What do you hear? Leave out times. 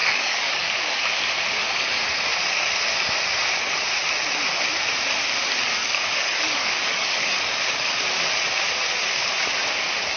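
Pond fountain jet spraying and splashing back into the water.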